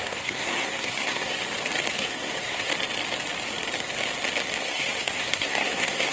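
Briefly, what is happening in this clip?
Steady rain-like hiss of outdoor background noise.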